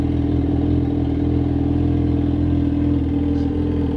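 Yamaha XJ6's inline-four engine idling steadily in neutral just after a start, warming up, through its loud exhaust.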